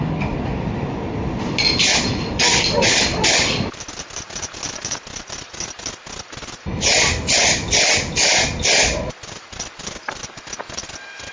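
Aerosol spray-paint can spraying a small wooden block in short bursts: a quick run of about four puffs around two seconds in, then five more around seven seconds in.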